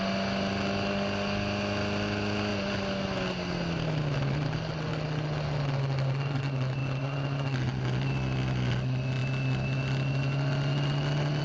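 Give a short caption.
Ford Kent 1.6-litre four-cylinder engine of a Formula Ford 1600 race car at high revs under load, heard onboard.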